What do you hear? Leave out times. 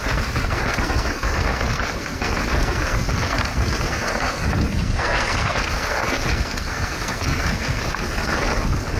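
Wind buffeting a helmet-camera microphone and mountain-bike tyres rolling and rattling over a rough trail during a fast downhill descent: a steady rushing noise with a deep rumble.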